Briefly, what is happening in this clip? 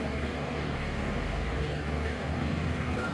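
Heavy earthmoving machinery running.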